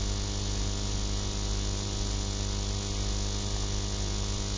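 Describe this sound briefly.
Steady electrical hum and hiss, the background noise of the recording.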